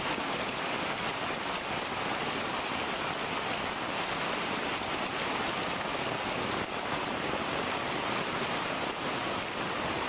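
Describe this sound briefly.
Floodwater rushing down a swollen creek in a steady, loud torrent.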